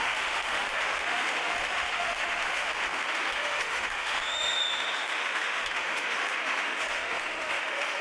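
Spectators applauding steadily in a sports hall, with a short high whistle about four and a half seconds in.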